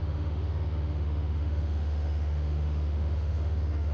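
Diesel engines of Takeuchi compact equipment, a TB240 mini excavator and a track loader, running steadily. A low, even drone that holds one pitch.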